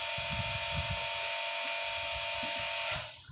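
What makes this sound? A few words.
machine hum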